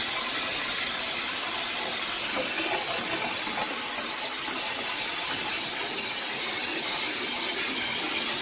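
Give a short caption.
Water spraying hard from a hose nozzle onto a screen-printing screen, washing the unexposed emulsion out of the stencil.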